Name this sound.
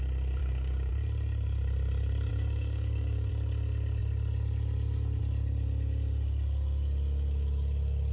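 car engine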